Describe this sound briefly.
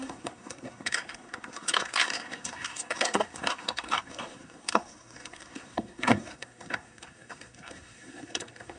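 Scattered small clicks, taps and light rattles of a Wurlitzer 200 electric piano's action as a hammer is worked back into its hammer butt.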